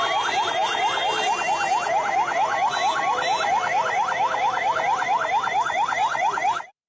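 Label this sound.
police siren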